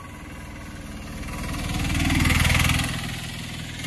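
A motor vehicle passing close by: a steady engine hum swells with tyre hiss to a peak about two and a half seconds in, then fades back.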